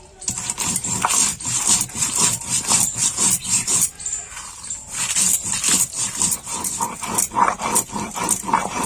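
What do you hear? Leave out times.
Dried red chillies and spices being ground on a sil-batta, a flat stone slab with a stone roller.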